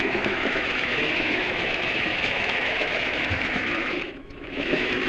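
Märklin model train running along the track, a steady rushing rattle of wheels and motor picked up by a camera riding on the train; the sound drops out for a moment about four seconds in.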